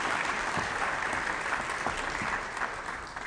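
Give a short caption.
Audience applauding.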